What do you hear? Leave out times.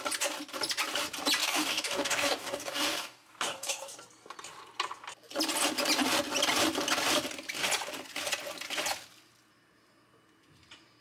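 A cabbage head being shredded on a plastic mandoline slicer: long runs of rapid rasping strokes.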